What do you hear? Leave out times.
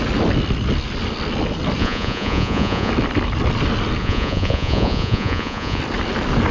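Mountain bike descending a dirt trail at speed: a steady rush of wind on the microphone over the rumble of the tyres.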